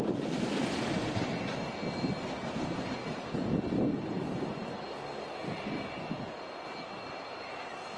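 Three coupled diesel freight locomotives running light, their engines and wheels rumbling as they move away, the sound fading steadily. A few louder thumps come around three and a half and five and a half seconds in.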